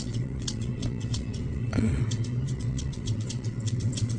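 Steel scissors snipping through a fringe of hair, a quick, irregular run of short, crisp snips over a steady low hum.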